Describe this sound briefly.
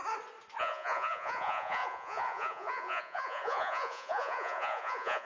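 Several dogs barking and yipping together, short calls overlapping one another in a continuous chorus.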